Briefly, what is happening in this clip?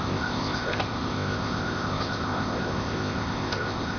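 Steady outdoor background noise: a low rumble with a thin steady whine above it and scattered faint chirps.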